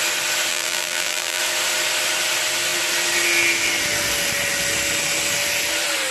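Angle grinder with a cut-off wheel running at a steady high whine while grinding through a steel roll pin in a differential carrier. Near the end it is switched off and winds down with a falling pitch.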